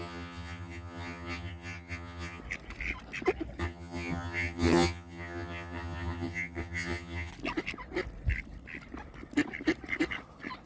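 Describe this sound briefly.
Mallard ducks quacking in short, scattered calls as they feed on seed.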